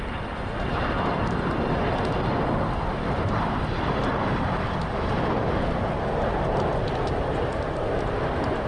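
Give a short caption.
Jet engines of an ANA Boeing 777-200ER airliner on final approach to landing, over a steady low rumble.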